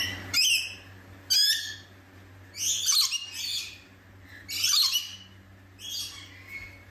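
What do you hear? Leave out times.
Scaly-breasted lorikeets calling.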